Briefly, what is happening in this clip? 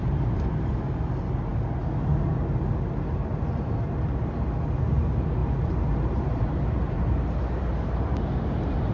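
Road and engine noise heard inside a moving car's cabin.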